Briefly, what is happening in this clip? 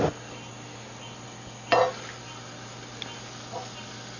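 Knocks and clicks from handling a closed ceramic kamado grill.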